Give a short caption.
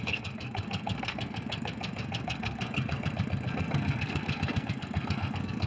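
Single-cylinder diesel engine of a xe công nông two-wheel tractor, running steadily as it pulls its trailer, with a fast, even chugging beat.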